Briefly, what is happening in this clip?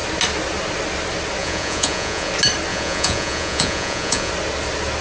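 Metal fork clinking against a serving bowl while stirring potato salad with mayonnaise: about eight scattered sharp clinks.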